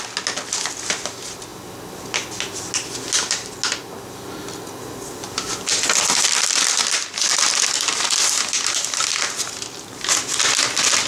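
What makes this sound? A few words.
plastic bag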